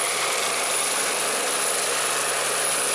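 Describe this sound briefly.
Rescue helicopter hovering close by, its rotor and turbine engines running with a loud, steady noise that holds evenly throughout.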